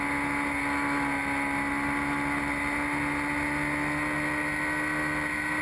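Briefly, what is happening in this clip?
Formula Predator single-seater race car engine heard from onboard, running hard at speed.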